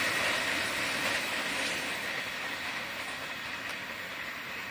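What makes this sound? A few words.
train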